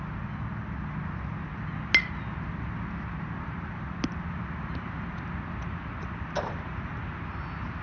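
Metal baseball bat hitting a ball with a sharp ringing ping about one and a half seconds in, and a louder ping at the very end, with two fainter knocks between.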